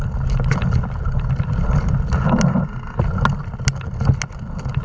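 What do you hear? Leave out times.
Mountain bike riding heard from a bike-mounted action camera: a steady low rumble of wind buffeting the microphone and tyres rolling on a dirt path, with frequent sharp clicks and rattles as the bike goes over bumps.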